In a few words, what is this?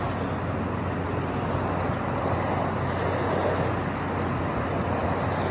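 background noise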